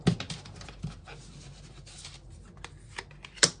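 Playing-card-style oracle cards being handled, drawn from a spread deck and laid on a table: scattered light clicks and slides of card stock, with one sharper click near the end.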